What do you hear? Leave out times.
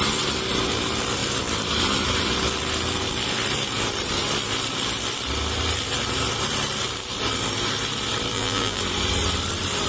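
Honda GX four-stroke backpack brush cutter running steadily at high revs, its spinning nylon trimmer line cutting short grass.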